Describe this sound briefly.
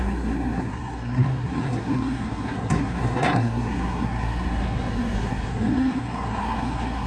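Hydraulic excavator's diesel engine running under working load as it digs and swings. Its pitch dips and rises several times with the hydraulics. A few sharp knocks of bucket and rock come through.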